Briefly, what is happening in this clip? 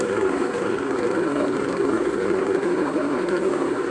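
Metal lathe taking a heavy interrupted cut on a square block of hardened steel at a raised feed rate.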